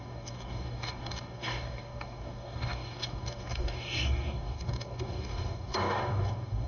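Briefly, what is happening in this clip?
Block of polystyrene foam being pushed through a hot wire foam cutter across its table.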